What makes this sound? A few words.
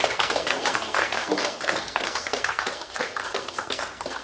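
clapping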